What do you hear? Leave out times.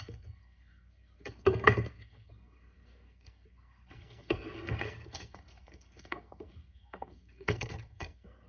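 Knife chopping crisp celery stalks on a cutting board: crunchy cuts and knocks on the board, coming in irregular runs with short pauses between.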